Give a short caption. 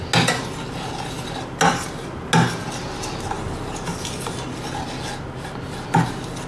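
Butter and brown sugar being stirred in a stainless steel skillet over a gas flame: a utensil scrapes and clinks against the pan.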